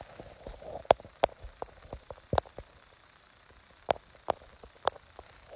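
A string of irregular sharp clicks and taps, about half a dozen louder ones among many small ones, the loudest about a second in: handling noise and finger taps on the phone that is recording.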